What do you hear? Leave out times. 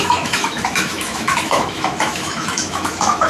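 Water glugging as it is poured from a plastic bottle into a glass tumbler, in quick irregular gurgles and splashes.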